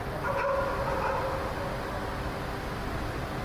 Șoseaua Nicolae Titulescu, București, Romania - Quiet night during lockdown
Quiet night time, in a usually very crowded intersection. Dogs barking and an ambulance passing by.
Municipiul București, România, 1 May 2020, 22:00